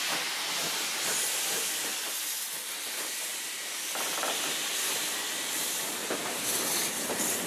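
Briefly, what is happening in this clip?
Steam train passing close by.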